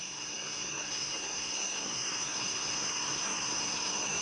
Soundscapes > Nature
Thundershower Compilation 94-5 25
A 93 minute compilation of thundershower audio recorded from my condo's deck. The first half hour is from last night (9/4/25). It was an early evening thundershower that had some wind driven rain. The rest of the audio was taken later that night (9/4-9/5/25) from a slow moving rain event that had mild imbedded thunderstorms. The audio mainly consists of rain, wind, cricket chirps, and occasional quiet thunder rumbles. A good deal of the recording has peaks and valleys as the rain kept alternating between showers and drizzle. Recorded with a Zoom H6 Essential recorder. Edited and mixed with AVS Audio Editor.
field-recording, rain, thunder, crickets, thunderstorm, nature, wind